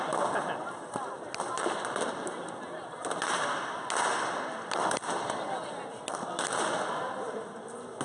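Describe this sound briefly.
Balloons from a balloon-sculpture dragon being popped by a crowd.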